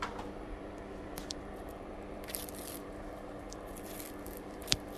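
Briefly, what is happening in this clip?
Ten-gauge copper wire pulled through a homemade wire-stripping block held in a vise, a knife blade in the block's saw kerf slitting the insulation.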